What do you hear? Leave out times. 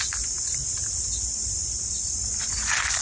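Steady high-pitched insect chorus over a low rumble.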